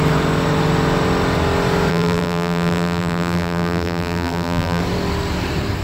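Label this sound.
motor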